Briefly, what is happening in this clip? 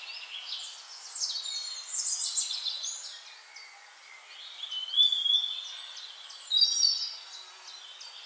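Birdsong from several birds.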